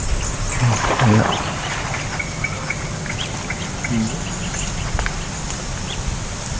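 A faint animal call about half a second in, brief and a little louder than the quiet outdoor background, followed later by a short low blip and a single click.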